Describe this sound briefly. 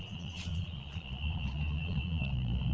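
Outdoor ambience.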